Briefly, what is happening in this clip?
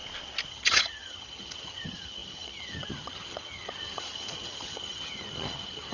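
A steady, high insect trill.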